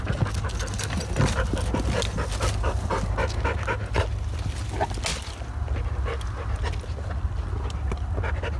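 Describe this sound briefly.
Kars shepherd dog panting hard while it pushes its head into a hollow at the base of a tree. There are a few sharp clicks among light rustling.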